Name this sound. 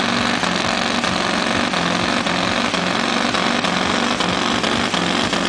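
truck engine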